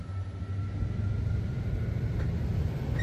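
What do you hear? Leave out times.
Metra bilevel commuter coaches rolling past on the rails with a steady low rumble and a faint whine that rises slowly in pitch.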